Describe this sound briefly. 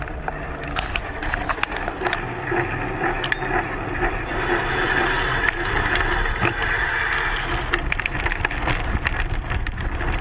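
Mountain bike descending at speed, heard from a fork-mounted GoPro: the knobby front tyre crunching over gravel and dirt, with a steady rush of noise and many sharp rattles and knocks from stones and bumps on the front wheel and fork.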